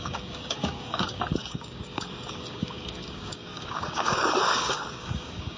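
Low wind and water noise with light knocks around the boat, then a short splash about four seconds in as a hooked catfish breaks the surface and rolls.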